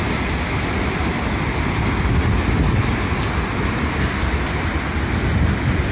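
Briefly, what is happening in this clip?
Steady rush of turbulent water pouring out below a dam, a constant noisy roar with heavy low rumble.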